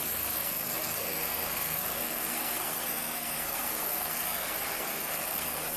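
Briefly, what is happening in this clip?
Helicopter taking off and climbing away.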